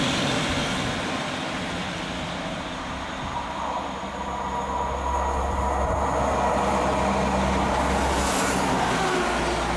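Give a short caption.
Class 156 Super Sprinter diesel multiple unit pulling out of the platform.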